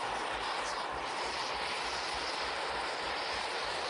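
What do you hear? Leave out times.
Propane weed-burning torch burning at full flame with a steady, loud rush as it is played over a pine plank to scorch its surface.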